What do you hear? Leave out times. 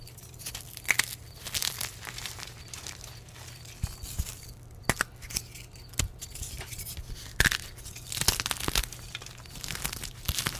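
Dyed gym chalk blocks snapping and crumbling as they are squeezed and broken apart by hand: a run of sharp, irregular cracks over a soft crunching of powder.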